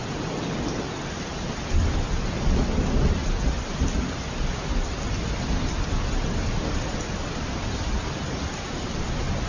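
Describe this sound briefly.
Steady rain with low, rolling rumbles of thunder.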